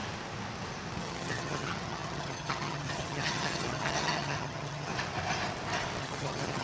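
Freight train of tank cars and boxcars rolling across a steel girder bridge: a steady low rumble with irregular clanks of the wheels on the rails about once a second.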